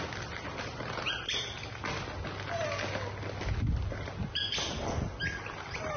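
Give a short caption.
Foil snack bags crinkling and rustling as they are handled and opened, over and over, with young macaques giving short high squeaks and chirps.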